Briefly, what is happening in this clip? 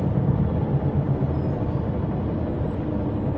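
Heard from inside the cabin: a 2004 Neoplan AN459 articulated transit bus's Caterpillar C-9 ACERT diesel engine running under way.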